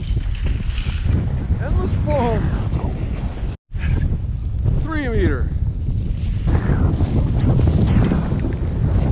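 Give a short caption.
Wind buffeting a helmet camera's microphone, a loud low rumble.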